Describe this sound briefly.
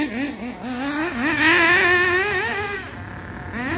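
Thunder Tiger EB4 S3 nitro RC buggy's .28 Pro two-stroke glow engine, running on 16% nitro fuel, revving up and down over and over as it is driven, with a few short spells of a steadier, lower note in between.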